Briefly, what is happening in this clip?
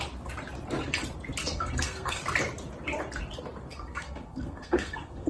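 Hands sloshing and rubbing pieces of cut catfish in a plastic bowl of water, with irregular small splashes and squelches as the fish is washed.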